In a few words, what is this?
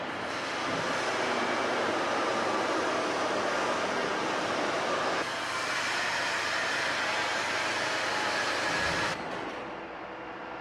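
factory machinery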